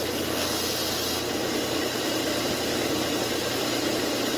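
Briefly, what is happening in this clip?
Vertical belt sander running as a wooden pattern piece is sanded against the belt.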